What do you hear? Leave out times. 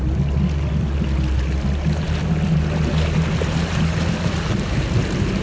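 Motorboat engine running while towing a tube, with water rushing past.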